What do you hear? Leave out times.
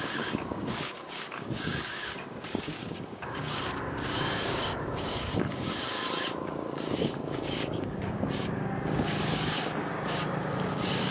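Small electric drive motor of a 1/24-scale RC car whining as it drives, with its tyres scraping and crunching over dirt and gravel.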